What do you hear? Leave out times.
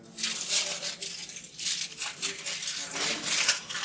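Aluminium foil crinkling and rustling in irregular crackles as it is peeled off a collector drum and crumpled by hand, over a steady low hum.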